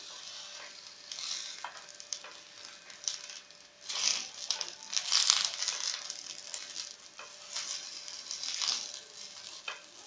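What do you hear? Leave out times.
Eggplant slices sizzling in hot oil in a non-stick frying pan, with short scrapes and taps of a silicone spatula against the pan as the slices are turned. The sizzle swells louder a few times as slices are moved.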